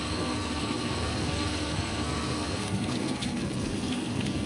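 Kurkure-type corn curl production line running: a steady drone and hiss of extruder and conveyor machinery, with thin whining tones that drop out about three seconds in.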